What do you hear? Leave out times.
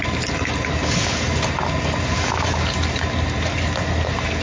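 A tabby-and-white cat biting and chewing fresh cat grass, a run of crunchy snips and chews.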